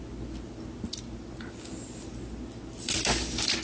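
Plastic protective film being picked at and peeled off a smartphone: a few faint fingernail clicks, then a crackling burst of crinkling plastic about three seconds in.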